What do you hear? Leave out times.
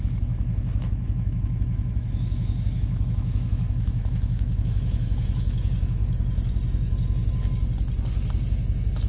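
Holden Commodore VT SS's V8 engine idling, a steady low rumble with a fast, even pulse.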